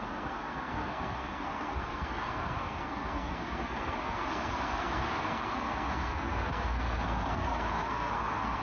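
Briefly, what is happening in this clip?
Road traffic going by.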